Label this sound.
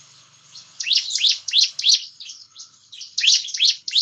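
prinia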